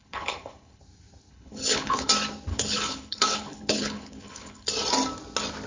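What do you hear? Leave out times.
A slotted spoon stirring and scraping walnuts frying in ghee around an aluminium wok.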